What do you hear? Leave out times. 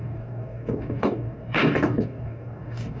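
A pair of dice thrown down a craps table: a couple of light clicks.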